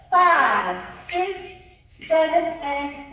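A woman's voice calling out in two phrases, the first sliding down in pitch.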